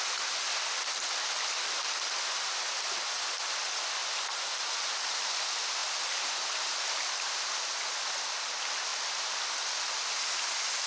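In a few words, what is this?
river rapids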